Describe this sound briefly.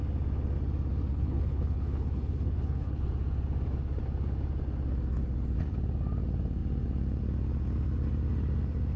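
Harley-Davidson Road Glide's V-twin engine running steadily while the bike cruises uphill, picked up by a camera mounted on the handlebars. It is a deep, even drone whose pitch drifts gently up and down with the throttle.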